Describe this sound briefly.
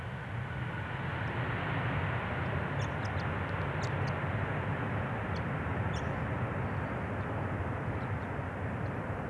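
Airbus A340-300's four CFM56 jet engines during the landing rollout.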